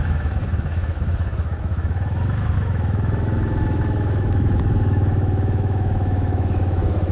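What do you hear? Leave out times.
Motorcycle engine running under way, heard from the pillion seat.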